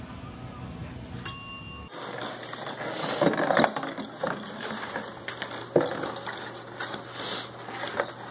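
A chrome desk service bell is struck once by the cat's paw, giving a single bright ding that rings out for about half a second. Then, from about one and a half seconds in, cardboard crackling and scraping with sharp clicks as an animal scrabbles inside a cardboard box.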